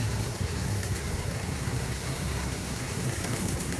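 Air-cooled Volkswagen flat-four engine idling steadily.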